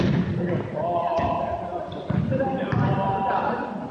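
Dodgeballs hitting hard in a gym: one sharp loud smack right at the start, then two more about two and three seconds in, with players' voices calling and shouting throughout.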